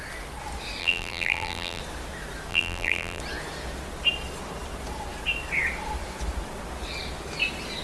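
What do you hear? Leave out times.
Tropical seasonal forest ambience of several birds calling at medium distance.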